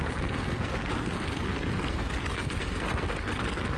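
A Honda SP125 motorcycle on the move: a steady rush of wind buffeting the microphone over engine and road noise, with a couple of brief knocks about two-thirds of the way through.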